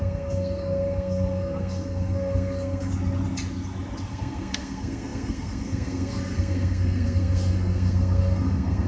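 Komatsu PC200-8 excavator's diesel engine running beside a dump truck, with a steady high whine that fades out partway through and comes back. Two sharp knocks come around three and four and a half seconds in, and the engine grows louder in the second half as the boom and bucket work.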